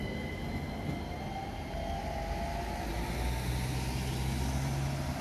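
Light-rail tram moving along the platform, its electric drive giving a whine that rises in pitch about a second in, over rolling noise and a low hum that sets in near the middle.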